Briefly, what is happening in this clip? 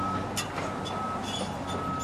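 Hydraulic excavators, among them a Caterpillar 235, demolishing a building: diesel engines running steadily.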